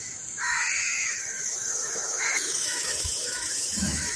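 A crow cawing in the background: one long, harsh call about half a second in, then a shorter one and a few fainter calls, over a faint steady hiss.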